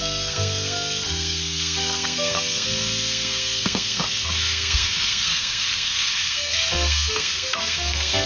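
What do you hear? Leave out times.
Ground meat sizzling as it fries in a hot nonstick frying pan, stirred and broken up with a wooden spatula that scrapes and taps against the pan.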